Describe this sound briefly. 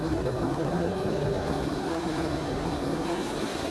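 Single-cylinder nitro glow engine of a 120-size RC sport plane running in flight with its propeller, heard from right behind the engine over a steady rush of air. The engine note holds steady.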